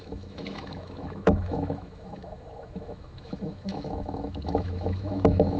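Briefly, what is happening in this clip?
Canoe being paddled: a wooden paddle dipping and pulling through the water in uneven strokes with splashing.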